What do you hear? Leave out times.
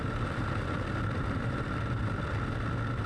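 Motorcycle engine running steadily on the move, its drone with a steady whine above it under an even rush of wind and road noise; no revving or gear changes stand out.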